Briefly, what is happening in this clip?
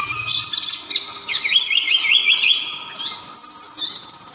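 Kolibri ninja (a sunbird) singing.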